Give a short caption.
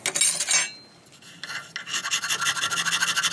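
Hand-shaping a hickory hammer handle held in a vise with a file and a steel card scraper.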